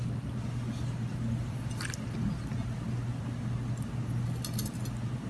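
Knife and fork slicing through a cooked tomahawk steak on a plate, with a few short clicks of the cutlery against the plate, over a low steady hum.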